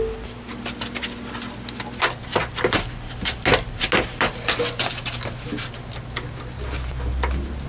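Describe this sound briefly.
Scattered light clicks and taps of metal chips and steel parts being handled on a drill press table, starting with a hand brushing chips off a steel plate.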